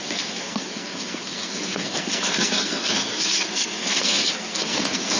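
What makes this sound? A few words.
cat toy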